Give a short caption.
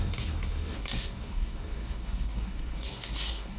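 Plastic stretch wrap on a new motorcycle tyre being slit and torn with a utility knife.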